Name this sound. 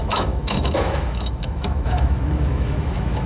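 switchgear operating lever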